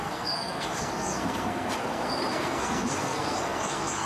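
Short high bird chirps scattered over a steady background noise.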